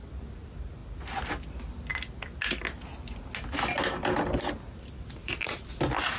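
Markers being put down and picked up on a desk beside a ring planner: a string of light rustles and handling noises with a few sharp clicks, the loudest about two and a half, four and a half and five and a half seconds in.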